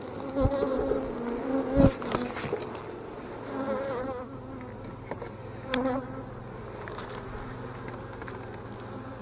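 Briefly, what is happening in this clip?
Honey bees buzzing in a steady, wavering hum around an opened hive.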